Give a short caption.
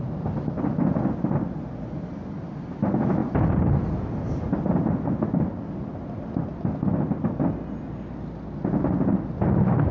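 Fireworks display going off.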